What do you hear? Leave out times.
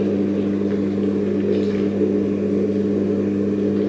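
A steady low hum with a few unchanging pitches, with a few faint light ticks over it.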